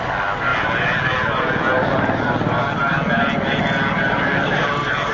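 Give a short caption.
AH-64D Apache attack helicopter in display flight.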